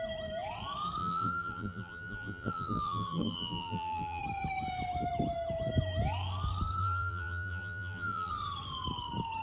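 A play emergency-vehicle siren in wail mode, sounding inside a car: it rises quickly, holds high briefly, then falls slowly, twice, with a fainter, faster-cycling siren sound underneath. A low engine hum shows at times.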